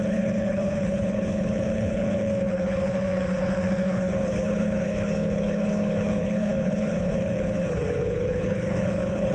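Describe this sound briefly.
FPV quadcopter's brushless motors and propellers whining steadily in flight.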